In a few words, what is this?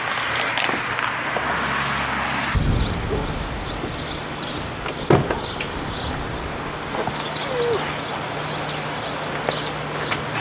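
car door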